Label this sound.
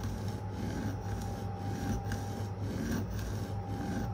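knife sharpening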